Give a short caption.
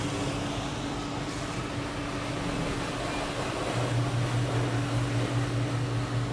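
Sunseeker 88 motor yacht's machinery running at close-quarters docking speed: a steady hum.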